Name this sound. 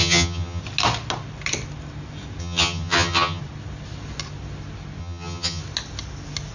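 desoldering pump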